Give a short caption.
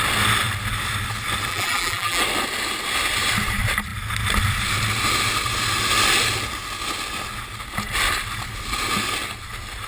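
Wind rushing over a GoPro action camera's microphone while riding downhill at speed, with the scrape of edges carving packed snow swelling and fading through the turns. A few sharp knocks stand out now and then.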